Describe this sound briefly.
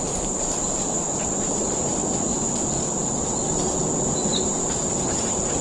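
Steady, high-pitched drone of insects, with faint crunching of footsteps in dry leaf litter.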